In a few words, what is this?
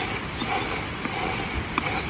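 carving knife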